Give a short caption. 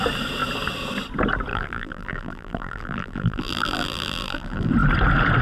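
Scuba diver breathing through a regulator underwater: short hissing inhalations alternate with louder rushes of exhaled bubbles, several breaths in a row.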